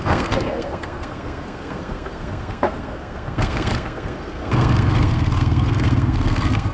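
A vehicle driving over a rough, rocky dirt track, its engine running under knocks and rattles from the uneven surface. About four and a half seconds in, the engine becomes much louder and steadier, with a low, even pulsing.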